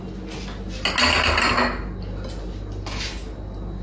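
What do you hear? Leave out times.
Glass bowls and kitchenware clinking as they are handled on a kitchen counter: a few separate clinks.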